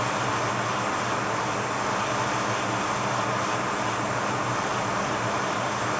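Hot air rework station blowing steadily onto a chip on a circuit board, an even rushing hiss with a faint low hum, as the chip's solder melts.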